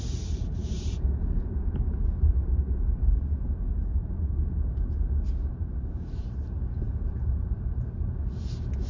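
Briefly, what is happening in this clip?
Car driving slowly, heard inside the cabin: a steady low rumble of engine and road noise.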